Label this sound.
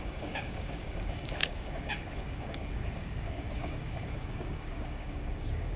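train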